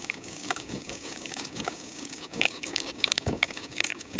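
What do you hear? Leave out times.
Light handling noise as a bandsaw gearbox cover is sealed and fitted: scattered clicks, taps and rustling from gloved hands and small tools on the metal parts.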